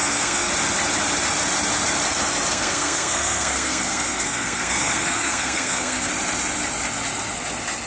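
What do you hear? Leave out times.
Combine harvester running steadily, its engine and unloading auger going while grain pours from the spout into a trailer.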